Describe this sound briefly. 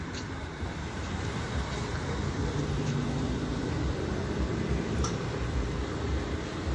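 Street traffic: a motor vehicle engine running close by.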